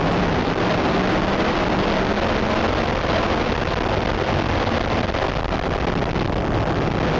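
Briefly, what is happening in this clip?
IMCA dirt modified race car's V8 engine, heard from inside the car, running hard under racing load. Its pitch rises and falls several times as the car accelerates and lifts through laps of a dirt oval.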